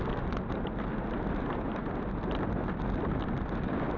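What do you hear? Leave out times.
Wind rushing over a handlebar-mounted microphone as a bicycle rolls quickly over a rough grass track, with scattered clicks and rattles from the bike.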